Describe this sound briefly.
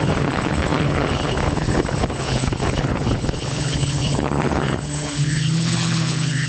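Quadcopter's motors and propellers buzzing steadily, heard from the camera mounted on it.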